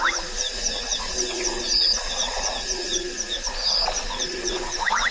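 Night chorus of insects and frogs: a fast, even, high-pitched ticking, with a short low call repeating about every two seconds and a few quick rising chirps.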